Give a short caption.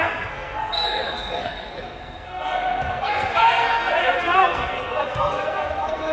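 Players' voices calling and shouting across a large echoing indoor football hall, with the dull thuds of a football being kicked.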